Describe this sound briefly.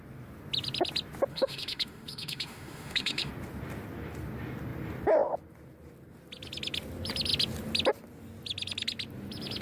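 Chickens clucking.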